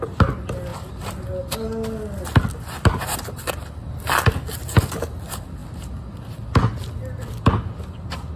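Basketball bouncing on asphalt during shooting practice: about nine sharp thuds, irregularly spaced.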